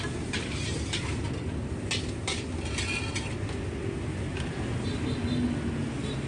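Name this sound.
cooking utensils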